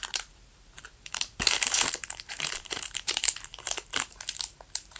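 Plastic snack wrapper crinkling as it is handled and torn open, with a dense burst of crackling a little over one and a half seconds in and scattered crackles around it.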